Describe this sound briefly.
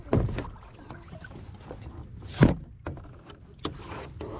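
Kayak paddling: the paddle blades swish and splash through the water stroke after stroke, with irregular knocks and thumps.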